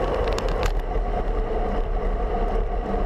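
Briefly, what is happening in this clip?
Steady wind rush and road noise picked up by a handlebar-mounted camera on a moving road bike, with a deep rumble and a steady hum.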